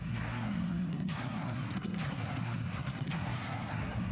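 Scattered blank gunfire and pyrotechnic bangs, sharp shots at irregular intervals, over the engine rumble of an M4 Sherman tank and an armored car driving past.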